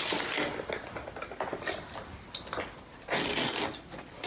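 Short bursts of rubbing and scraping of hands and tools on carpet as the carpet is measured and marked, the strongest at the start and about three seconds in, with a light click near the end.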